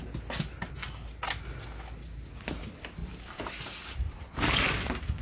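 Light crunching steps on fresh snow on a porch, with one loud thump about two-thirds of the way through.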